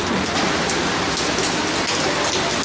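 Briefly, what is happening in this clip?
Steady rain falling on wet paving and puddles, with many sharp, irregular drop ticks close by.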